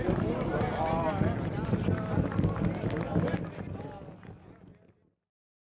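A person talking over the engine noise of an autocross car on a dirt track. Everything fades out to silence about four and a half seconds in.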